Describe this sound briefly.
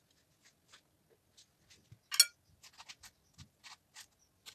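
Kitchen knife cutting courgette and aubergine by hand, a scatter of short cuts and clicks with pauses between them.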